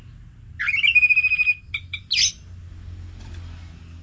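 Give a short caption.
Orange-headed thrush singing.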